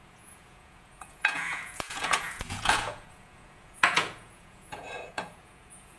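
A nonstick pan clattering and scraping against a gas stove's metal grate, followed by a sharp click a little after the clatter and a couple of lighter knocks.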